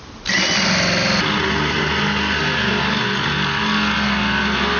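Power drill driving a hole saw into a fiberglass boat deck. The motor starts about half a second in and runs steadily under load with a grinding cut.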